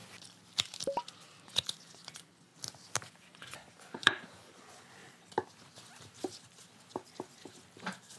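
Gloved hands handling fresh noodle dough on floured surfaces: scattered knocks, taps and rustles as the dough is pressed and worked, the sharpest knock about three and a half seconds in.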